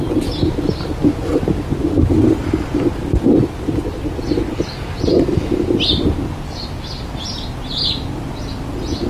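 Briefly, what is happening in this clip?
Birds calling in a lakeside soundscape.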